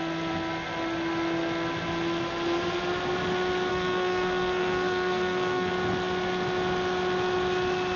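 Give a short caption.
Bixler 3 RC plane's electric motor and propeller whining steadily, heard close up from a camera on the plane over a rush of wind noise.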